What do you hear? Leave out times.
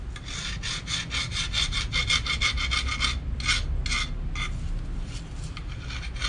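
Hand file stroking back and forth across the edge of a steel ring, taking off a burr and a couple of high spots.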